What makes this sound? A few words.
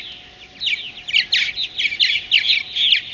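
purple martin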